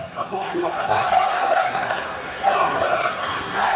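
Several men shouting over each other in a large hall, calling out during a kickboxing bout. A few sharp knocks come about a second in.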